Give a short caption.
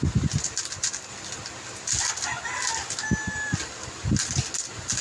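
QiYi M Pro 3x3 speedcube being turned quickly in the hands.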